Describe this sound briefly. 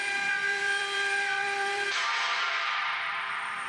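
CIMTECH CNC wood router's spindle running.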